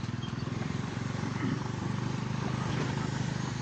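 Motorcycle engine running steadily at an even, low speed while riding.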